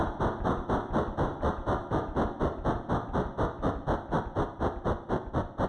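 Model train running, with a steady rhythmic beat of about four pulses a second that eases slightly toward the end.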